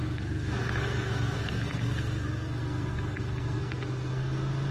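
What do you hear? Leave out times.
Ducati Paso 750's air-cooled V-twin running at low speed, heard from a helmet camera on the bike.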